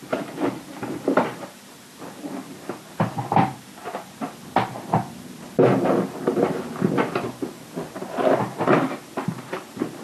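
Small cardboard boxes of firecrackers being lifted out of a larger cardboard carton and set down: irregular scrapes, slides and knocks of cardboard on cardboard, with the loudest knock about five and a half seconds in.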